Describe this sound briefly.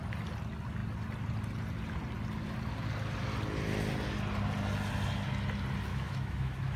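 Muddy floodwater rushing fast past the bank, with a steady low rumble.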